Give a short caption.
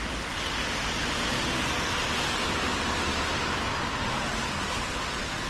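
Steady rainy-street traffic: cars passing on a wet road, their tyres hissing on the wet asphalt, with rain falling.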